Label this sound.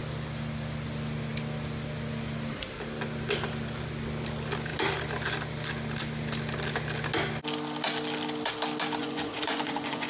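air filter housing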